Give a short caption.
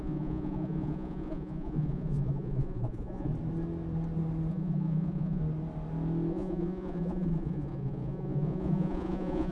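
Honda Civic Type R's turbocharged four-cylinder engine heard from inside the cabin while driving.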